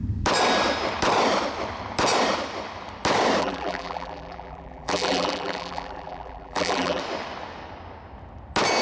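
Mossberg MC2c 9mm striker-fired pistol fired seven times one-handed, each shot followed by a long ringing tail as steel targets are hit. The first four shots come about a second apart, then the pace slows.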